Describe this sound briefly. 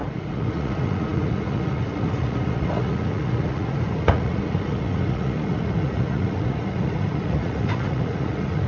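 A metal spoon clinking and scraping against a glass bowl and a serving plate as food is dished out, with scattered sharp clinks.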